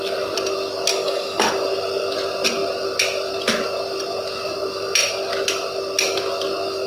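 A steel wheel cutter ticking against a wooden board as it cuts lines through rolled dough: sharp, irregular clicks, roughly one or two a second, over a steady low hum.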